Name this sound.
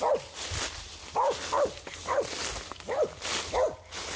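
dog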